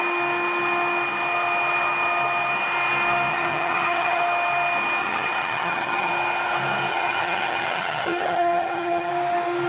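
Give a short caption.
CNC engraving machine's spindle running at high speed while its small cutter engraves a brass seal. It is a steady whine over a hiss, and a few of the tones in it cut in and out.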